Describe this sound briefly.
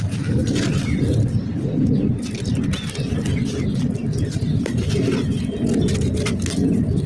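Dry, chalky clay chunks being crumbled and squeezed by hand in a basin.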